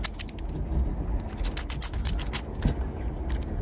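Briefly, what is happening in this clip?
Close-up handling of a small metal quick-release plate: irregular light clicks, taps and scrapes as it is turned in the fingers and fitted against the base of a compact camera.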